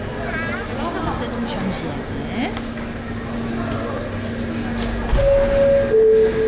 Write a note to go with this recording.
(binaural recording), walking around the recently built departure hall. first approaching a cafe with a snack refrigerator which is oozing its buzz around the terminal. then making my way towards security area with ringing machinery, tumbling crates and impatient conversations.